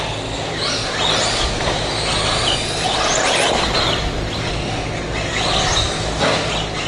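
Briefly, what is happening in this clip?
Electric RC buggy (Team Associated RC10B6) running laps on a dirt track: its motor and drivetrain whine swells and fades several times as it accelerates and brakes through the corners, over a steady low hum.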